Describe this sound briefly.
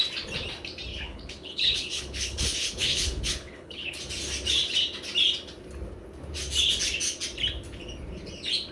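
Several budgerigars chattering, a dense, steady run of quick high chirps and warbles with only brief pauses.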